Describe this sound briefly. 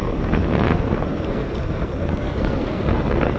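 Wind buffeting the microphone of a camera on a moving road bicycle, a steady low rumble with road noise and scattered short knocks.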